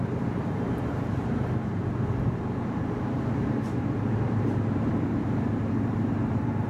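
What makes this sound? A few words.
passenger train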